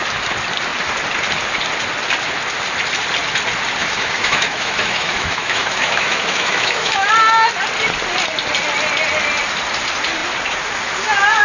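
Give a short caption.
Steady rain pouring down, a constant hiss of water falling on the ground and surfaces around.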